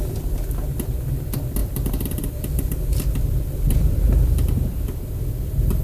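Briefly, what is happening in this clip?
Low steady rumble heard from inside a car's cabin as it rolls through an automatic cloth car wash.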